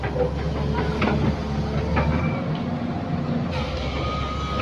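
SANY hydraulic excavator running, a steady diesel engine drone under the hydraulics as the boom and bucket move, with a few sharp metal clanks.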